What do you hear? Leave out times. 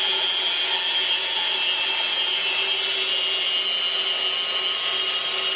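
Bandsaw with a narrow 6 mm blade running and ripping a small ash log in half.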